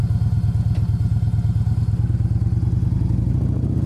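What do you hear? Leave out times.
Victory Cross Country motorcycle's V-twin running loud through short-baffle mufflers while riding.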